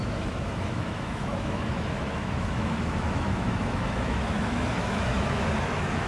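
Steady street traffic noise, a continuous low rumble with no distinct events.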